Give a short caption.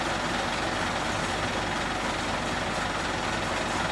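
Heavy vehicle running.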